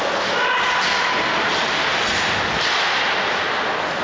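Steady loud noise of an ice hockey game in a rink, with a thud.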